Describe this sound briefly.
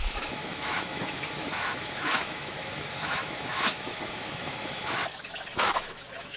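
Large knife slicing a fresh bamboo shoot into thin rings against a wooden block.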